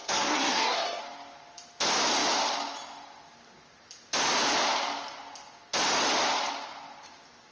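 Four handgun shots, slow and spaced about two seconds apart, each ringing on in the reverberation of an indoor range. A couple of faint clicks follow near the end.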